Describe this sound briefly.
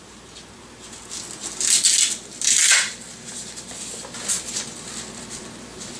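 Nylon fabric of a float tube's stripping apron rustling as a PVC spreader bar is worked into its sleeve.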